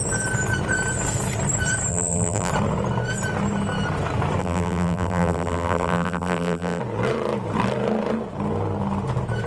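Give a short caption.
Trophy Truck engine running hard, its note stepping up and down as the throttle changes, with many sharp clicks and crunches of the tyres over rocks and gravel.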